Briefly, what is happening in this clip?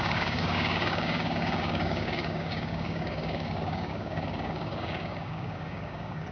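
North American B-25 Mitchell's two Wright R-2600 radial engines and propellers at full power as the bomber lifts off and climbs out, a steady drone that fades gradually as it flies away.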